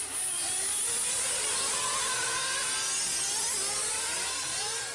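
Several 1/8-scale nitro RC cars' small glow-fuel engines running loud at high revs, overlapping, their pitch rising and falling as they accelerate and lift through the corners.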